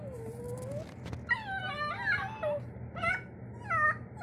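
Small dogs whining while play-wrestling: a string of high, falling whimpers and yelps, several in quick succession.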